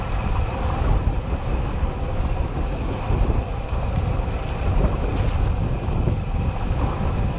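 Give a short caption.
Steady rush of wind buffeting the microphone of a camera on a moving road bike, mixed with road noise from riding on asphalt.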